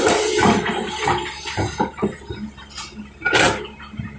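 Soil and stones tumbling from an L&T-Komatsu excavator's bucket into a steel tipper-truck bed: a loud crash at the start, then scattered clattering as the load settles. A sharp metallic clank comes about three and a half seconds in as the bucket comes down onto the soil pile.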